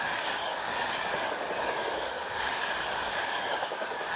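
Passenger train carriages passing close by at speed: a loud, steady rush of wheels on the rails and moving air.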